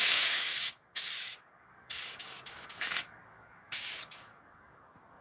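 Pressurised green gas hissing at the valve of an airsoft pistol's gas magazine in four short bursts, the first the loudest and the third fluttering.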